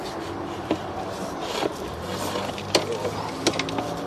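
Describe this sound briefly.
Sewer inspection camera being pulled back through a drain line.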